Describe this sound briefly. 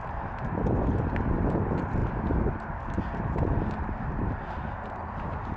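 Footsteps of a person walking across dry, dead grass, irregular soft thuds over a steady background hiss.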